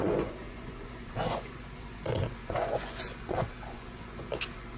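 Scattered short knocks, clicks and soft rustles of hands handling an acrylic quilting ruler, a rotary cutter and small trimmed fabric squares on a cutting mat.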